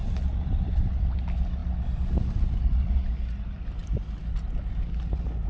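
Steady low engine rumble with a few light clicks and knocks.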